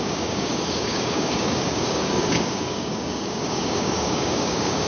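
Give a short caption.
Veneer rotary clipper and its conveyor line running.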